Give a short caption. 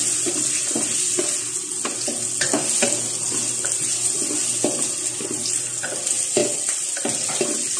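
Minced garlic sizzling in hot oil in a stainless steel pot, with a wooden spatula stirring and scraping against the metal in frequent short clicks.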